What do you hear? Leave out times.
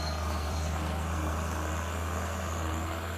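Heavy diesel earthmoving machinery running with a steady low drone.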